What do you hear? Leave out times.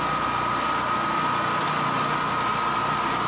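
Fire engine idling steadily, a constant even rumble.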